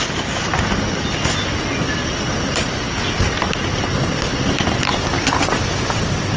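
Nursing kittens suckling at the mother cat: faint, scattered little wet clicks and smacks over a low hiss.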